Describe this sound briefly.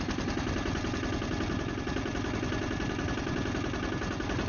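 Single-cylinder diesel engine of a two-wheel walking tractor running steadily under way, a rapid even putter.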